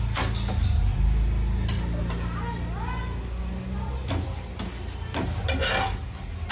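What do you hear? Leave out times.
A metal spatula scraping and tapping on a cast-iron tawa as a chapati is pressed and turned on it, giving a string of irregular clicks and scrapes.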